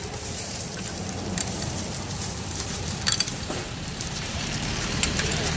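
Thin plastic bag crinkling and rustling as small plastic jelly cups are dropped into it, with a few sharp clicks as the cups are handled. A low steady hum lies underneath.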